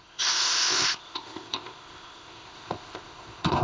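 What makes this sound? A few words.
cordless drill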